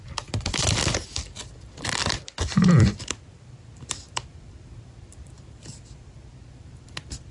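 Foil trading-card pack wrapper crinkling as it is picked up and handled, in two short rustling bursts about a half and one and a half seconds in, then only faint small ticks of handling.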